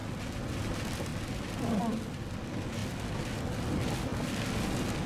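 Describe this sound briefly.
A MAN Lion's City CNG city bus driving, heard from the driver's cab: a steady rush of natural-gas engine and road noise, with the windscreen wiper sweeping across the glass.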